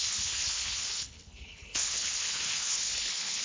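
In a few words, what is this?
spray gun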